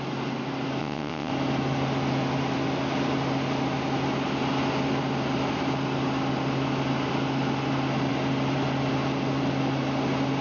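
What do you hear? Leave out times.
Steady drone of a light helicopter's engine and rotors heard from inside the cabin, with a strong low hum.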